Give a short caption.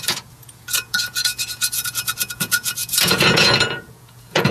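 A wooden stick scraping and prodding across the scorched glass microwave turntable: a click.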